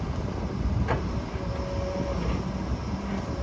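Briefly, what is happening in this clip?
Kobelco SK250 excavator's diesel engine running steadily as it loads soil into a dump truck.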